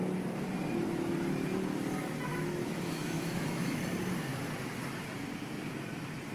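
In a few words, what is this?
crossing alarm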